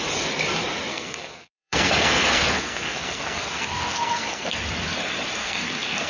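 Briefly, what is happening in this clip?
Rain falling steadily on floodwater, an even hiss.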